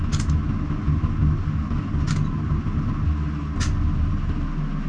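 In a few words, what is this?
rumble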